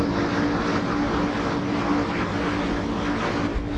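A steady mechanical drone with a constant low hum, holding level without rising or falling.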